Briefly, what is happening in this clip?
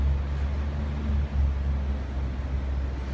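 Suspended monorail train running past.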